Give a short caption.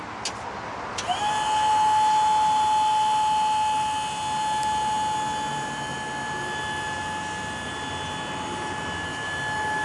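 Jungheinrich EMC B10 electric stacker's hydraulic lift pump motor running with a steady high whine as the forks rise up the mast.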